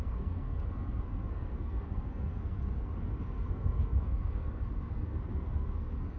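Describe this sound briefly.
Jet airliner engines running at a distance: a steady low rumble with a faint, even whine over it, holding level throughout without rising or falling.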